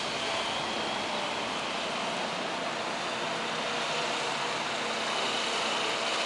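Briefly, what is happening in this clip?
Steady road-traffic background noise, an even rush with no single event standing out.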